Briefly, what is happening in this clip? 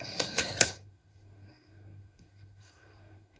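Small mechanical clicks and light rattling from the toy robots moving.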